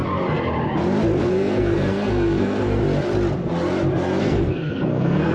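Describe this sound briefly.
Car engines revving hard and tyres squealing as cars spin donuts, the engine pitch sweeping up and down over and over.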